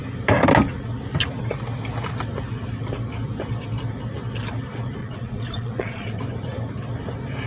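Steady low hum inside a car, with one short, loud clatter about half a second in and a few faint clicks after it.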